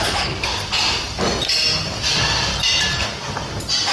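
Eating sounds at a dining table: a spoon being used and soup sipped off it, in a few short, separate bursts.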